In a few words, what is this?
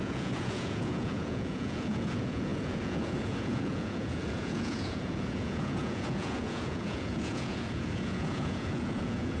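freight train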